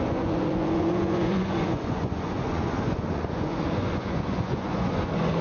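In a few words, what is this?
car engine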